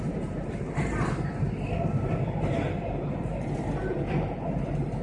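Chennai Metro train running along an elevated track, heard from inside the carriage as a steady low rumble.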